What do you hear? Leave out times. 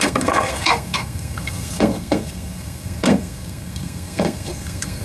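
Irregular light clicks and metallic clinks of handling wiring: crimped ring terminals and a battery disconnect switch knocking together.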